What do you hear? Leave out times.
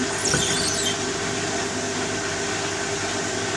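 Beko front-loading washing machine tumbling rubber sandals and dog toys in water.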